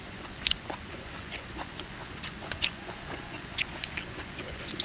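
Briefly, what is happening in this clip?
A person chewing raw beef slices, heard close up as irregular wet mouth clicks and smacks.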